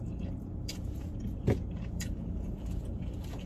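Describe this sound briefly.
Steady hum of a car's running engine and air conditioning heard inside the cabin.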